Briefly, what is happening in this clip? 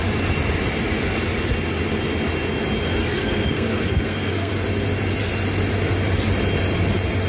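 Diesel train rumbling steadily under the rush of a large waterfall.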